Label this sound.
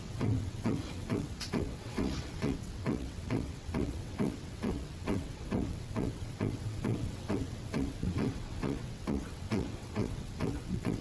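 ticking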